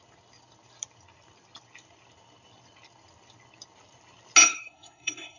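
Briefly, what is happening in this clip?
Water at a rolling boil in a pan with star anise and cardamom pods.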